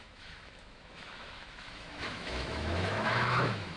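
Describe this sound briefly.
A 2009 Kia Sportage on 31-inch tires drives past on wet pavement.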